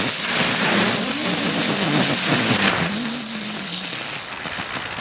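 A cluster of small 'dicke Brummer' ground-spinner fireworks burning together: a loud spraying hiss of sparks over a low buzzing hum that wavers up and down as they spin. It starts suddenly and dies away after about four seconds.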